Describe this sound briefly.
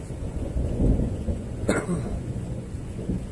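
Steady rain with thunder rumbling after a nearby lightning strike.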